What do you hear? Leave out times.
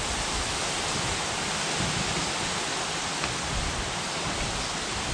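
Wind buffeting the microphone: a steady rushing hiss with uneven low rumbles as gusts hit.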